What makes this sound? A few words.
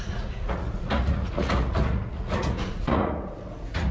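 metal panel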